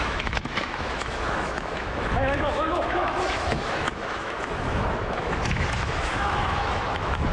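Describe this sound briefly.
Ice hockey play heard from a helmet-mounted camera: skate blades scraping the ice and sticks knocking against the puck, ice and other sticks, over a steady loud rumble of air and movement on the microphone.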